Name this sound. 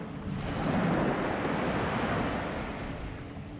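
waves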